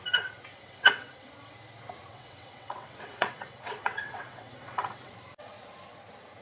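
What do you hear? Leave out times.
Scattered light clicks and knocks of tools and metal parts being handled during amplifier repair work, a few ringing briefly, over a steady background hiss.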